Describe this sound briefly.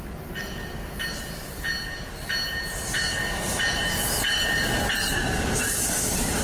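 NJ Transit commuter train of multilevel coaches passing close by at speed, with a loud rush of wheels on rail.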